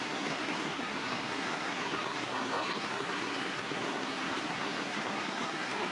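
Heavy rain falling steadily onto wet ground and umbrellas, an even dense hiss.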